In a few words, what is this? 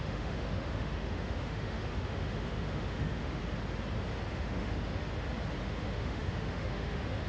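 river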